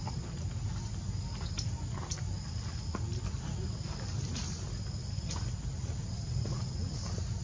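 Outdoor background noise with an on-and-off high insect buzz and a few scattered small clicks and rustles.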